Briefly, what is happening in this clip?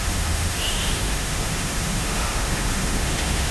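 Heavy monsoon downpour: a steady, dense hiss of rain pouring down and splashing on the pavement, with a low rumble underneath.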